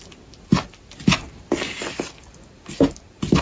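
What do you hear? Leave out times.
A spoon stirring flour into a yeast-water mixture in a plastic mixing bowl: soft scraping with several irregular knocks of the spoon against the bowl.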